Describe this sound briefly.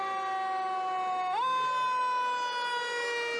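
Fire ladder truck's siren wailing, its pitch sliding slowly down.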